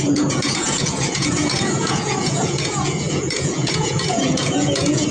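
A wire whisk beating a raw egg in a small stainless steel bowl: quick, uneven, quiet clicking of the wires against the metal.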